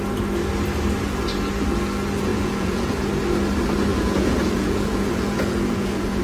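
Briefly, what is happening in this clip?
Steady hum of running kitchen machinery, a constant low tone over an even whir, with a few faint light clicks.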